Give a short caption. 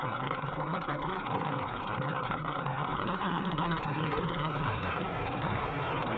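Trail motorcycle engine running steadily and loud, close to the microphone, with little change in speed.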